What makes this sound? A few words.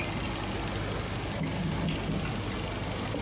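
person drinking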